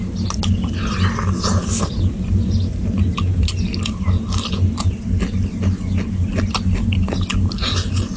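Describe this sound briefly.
A person chewing and biting into deep-fried chicken drumsticks, close to the microphone, with many short wet clicks of chewing over a steady low hum.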